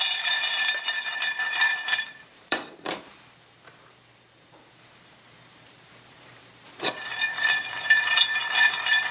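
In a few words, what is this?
frying pan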